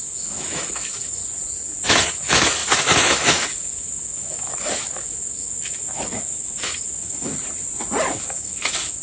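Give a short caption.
Steady high-pitched insect drone from the surrounding forest, with rustling, zipping and knocks as a backpack is handled and packed.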